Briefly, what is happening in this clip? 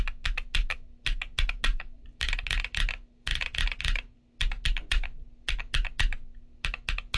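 Typing on a stock Portico68 BL mechanical keyboard with MMD Princess Linear 53g linear switches and MT3-profile ABS keycaps.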